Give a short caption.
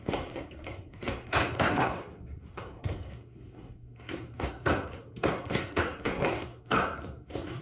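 A deck of tarot cards being shuffled by hand: long runs of quick card clicks, easing off briefly a couple of times.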